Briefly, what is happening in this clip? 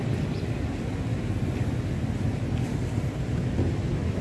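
Steady low rumble of outdoor street ambience: road traffic mixed with wind on the microphone.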